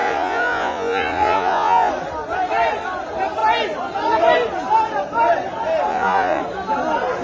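A crowd of men all talking at once, many voices overlapping in a continuous chatter.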